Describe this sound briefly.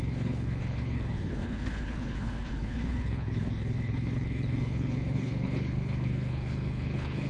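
Honda Africa Twin's 998 cc parallel-twin engine pulling away along a dirt track: the revs climb, drop back as the DCT automatic gearbox shifts up by itself, climb again.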